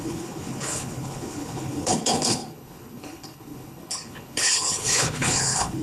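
Metal spoon stirring and turning biryani rice in a pressure cooker pot, with a few quick clinks against the pot about one and a half seconds in and a spell of scraping and rustling around five seconds.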